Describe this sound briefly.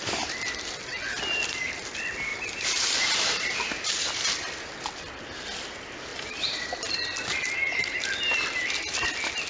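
Songbirds calling on and off, with intermittent rustling, patting and soft knocks as wet clay mixed with dry grass is worked and pressed by hand against logs.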